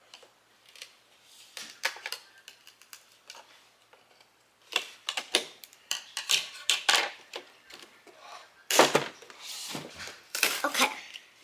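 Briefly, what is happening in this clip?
Scissors snipping and scraping at packaging tape on a cardboard-and-plastic toy box, with irregular clicks and rustles of the box being handled.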